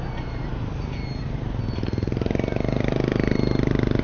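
Honda ADV160 scooter's single-cylinder engine running while being ridden, growing louder about two seconds in.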